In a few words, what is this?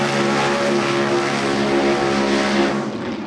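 car engine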